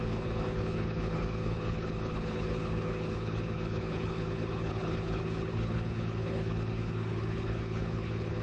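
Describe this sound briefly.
An engine running steadily at constant speed: a continuous hum made of several steady tones, with no change in pitch or level.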